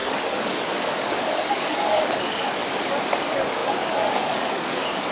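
Steady outdoor background hiss with faint, distant voices rising and falling a couple of times, and a few brief, high bird chirps.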